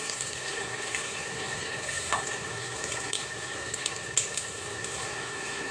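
Chicken pieces shallow-frying in a little oil in a non-stick wok: a steady sizzle with scattered sharp pops.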